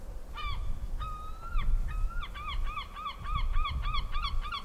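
A gull calling over the rumble of surf: a short note, two drawn-out notes, then a fast run of short repeated calls, about three a second.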